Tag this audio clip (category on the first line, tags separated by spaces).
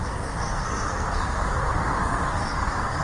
Soundscapes > Nature
natural-soundscape soundscape nature phenological-recording alice-holt-forest field-recording meadow raspberry-pi